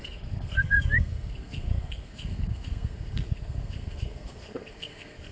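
A low rumbling noise throughout, with one short high chirp about a second in that holds its pitch and then rises at the end.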